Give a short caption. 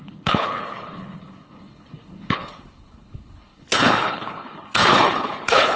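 Shotguns firing at driven partridges and pheasants passing over a line of guns: about twenty shots at irregular intervals, some close and loud, others fainter from guns further down the line, a few fired as quick doubles, each ending in a short echo.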